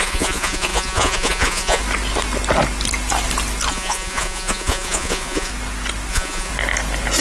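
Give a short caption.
Close-up mouth sounds of someone chewing soft, chewy Korean rice cakes coated in sauce and cheese: many small wet clicks and smacks.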